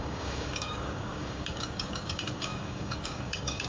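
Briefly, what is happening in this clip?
Reversing lever of a model steam locomotive's reversing stand being worked through its notched quadrant, the spring-loaded latch clicking into the slots.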